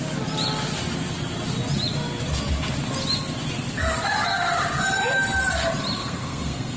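A rooster crowing once, a call of about two seconds beginning about three and a half seconds in, with short high chirps repeating about every second and a half.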